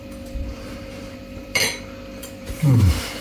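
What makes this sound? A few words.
eating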